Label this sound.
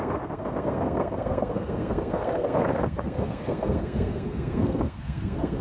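wind noise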